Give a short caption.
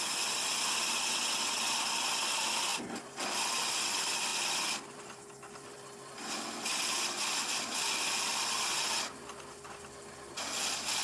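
Wood lathe spinning a wooden workpiece while a drill bit in a hand-held chuck bar bores into it.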